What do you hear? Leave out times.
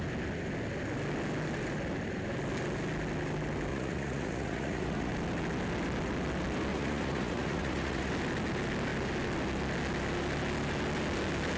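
Go-kart engine running loud and close, heard from on board the kart, its pitch rising and falling as the driver accelerates and lifts through the corners.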